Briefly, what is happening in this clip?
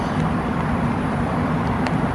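Steady rain falling on a river's surface, with scattered short high chirps from smooth-coated otters.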